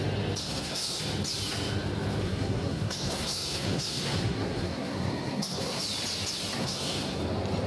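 Agarbatti pouch packing machine running: a steady motor hum under repeated bursts of hiss, about one every second or so, as its pneumatic sealing jaws cycle.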